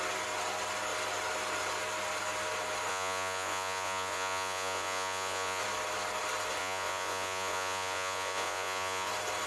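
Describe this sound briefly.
Axminster MCB115SHD metal-cutting bandsaw running.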